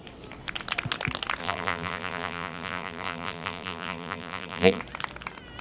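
Scattered hand clapping from a small audience, many irregular claps that fade out after about four seconds.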